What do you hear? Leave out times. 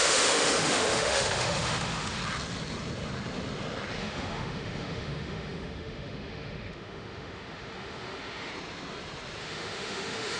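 Lockheed Martin F-22 Raptor fighter jets taking off: the twin Pratt & Whitney F119 turbofans run at full takeoff power in a loud, continuous jet roar.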